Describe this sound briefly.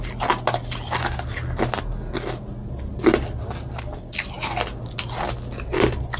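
Close-miked eating.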